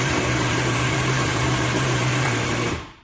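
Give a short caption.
Countertop blender chopping a thick mixture of wine-soaked fruit, run in three bursts.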